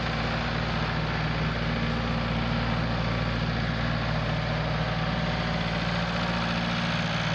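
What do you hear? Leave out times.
1977 Ford 5600 tractor's four-cylinder diesel engine idling steadily.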